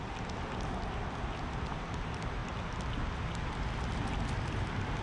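Wind rumbling and buffeting on the microphone over a steady outdoor hiss, with faint, irregular ticks scattered through it.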